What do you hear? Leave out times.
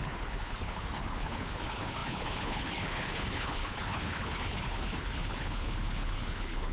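Steady rain with the hiss of car tyres on a wet road.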